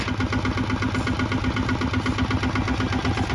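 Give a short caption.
Kubota ZT155 single-cylinder diesel on a two-wheel walking tractor running with a steady, rapid chugging beat, under load as its lugged wheels dig into wet sand.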